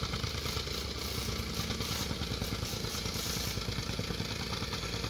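Soil compaction machines running: a tamping rammer and a small plate compactor, their petrol engines chugging with a fast, steady pounding clatter as they compact backfill soil.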